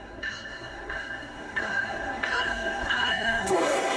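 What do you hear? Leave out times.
Union Pacific SD70ACe diesel locomotive sounding its air horn for a grade crossing as it passes.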